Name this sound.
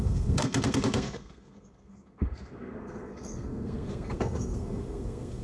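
machine gun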